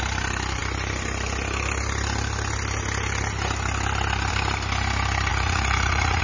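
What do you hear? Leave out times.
Swaraj 855 FE tractor's three-cylinder diesel engine running steadily as it pulls a loaded trolley.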